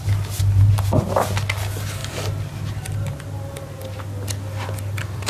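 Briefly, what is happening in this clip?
Sheets of sketch paper rustling and snapping as a stack of sketches is leafed through and handled, with scattered crisp flicks.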